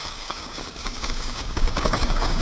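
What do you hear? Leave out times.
Electric mountain bike riding down a trail covered in dry fallen leaves: tyres crunching and rustling through the leaf litter, with irregular knocks and rattles from the bike over bumps and wind noise on the microphone.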